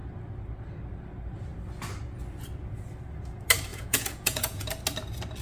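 Sharp clicks and taps of kitchenware, starting about three and a half seconds in and coming several times a second, as the last cake batter is poured and worked out of a glass mixing bowl into a round metal cake pan. A steady low hum lies underneath.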